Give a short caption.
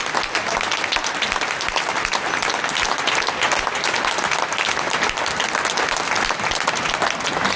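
Large audience applauding steadily, a dense mass of clapping.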